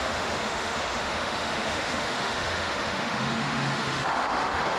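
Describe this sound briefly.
Steady highway traffic noise, a constant wash of passing vehicles and tyres.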